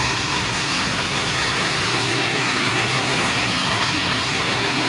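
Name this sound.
combine harvester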